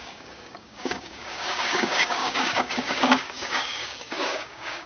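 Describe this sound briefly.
Packaging being handled inside a cardboard box: a white foam wrapping sheet rubs and rustles against the cardboard in uneven bursts.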